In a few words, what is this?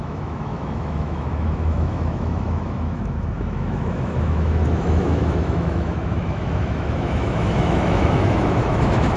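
truck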